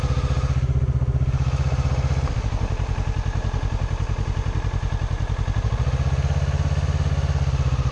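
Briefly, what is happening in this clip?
Sport motorcycle engine running on a gravel road, with the crunch of tyres on loose gravel and wind on the helmet-mounted microphone. The engine note steps up and down a few times as the throttle changes.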